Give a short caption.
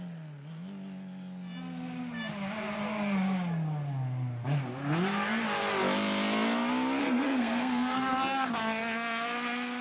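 Rally cars at full speed, engines revving hard and falling back at each gear change, several cars passing one after another.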